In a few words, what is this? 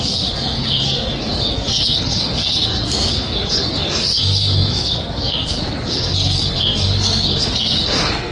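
birds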